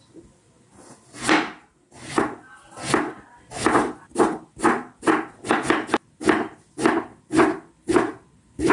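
Kitchen knife slicing purple eggplant on a wooden cutting board. After a quiet second and a half come about fifteen crisp cuts, roughly two a second, each ending in a thud on the board.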